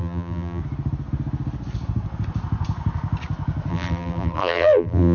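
Honda scooter engine running through its cut-down stock exhaust pipe, a fast low putter. Just before the end there is a loud, sharp cry falling in pitch, after which the engine comes back louder.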